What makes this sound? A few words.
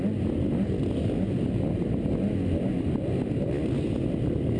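motocross bike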